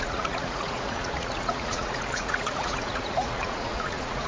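A stream running and trickling steadily, with many small high ticks and plinks over it.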